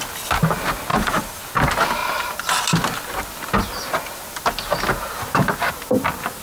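Irregular knocks, clicks and shuffles of a spirit level being handled and set against a wooden post, with footsteps on a plank floor. The loudest knock comes near the end.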